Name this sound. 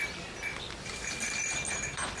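birds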